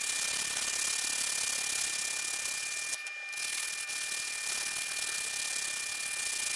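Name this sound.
knife sharpening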